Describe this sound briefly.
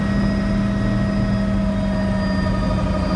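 Helicopter's turbine engine and rotor running steadily, heard from inside the cabin: a constant low hum with a high whine above it.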